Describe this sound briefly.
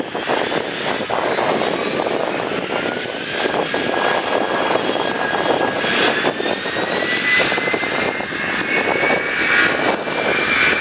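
Boeing 757-200 freighter's twin jet engines at takeoff power.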